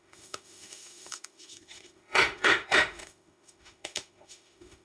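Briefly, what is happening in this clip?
Trading cards being handled, with scattered soft rustles and clicks.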